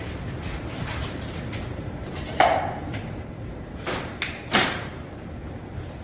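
Kitchen clatter: a sharp knock with a short ring about two and a half seconds in, then two more knocks about four and five seconds in, like cupboard doors or dishes being set down.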